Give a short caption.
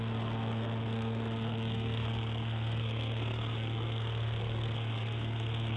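Light high-wing airplane's piston engine and propeller running steadily in cruise, heard loud from inside the cabin: a constant low hum with an unchanging pitch under a wash of noise.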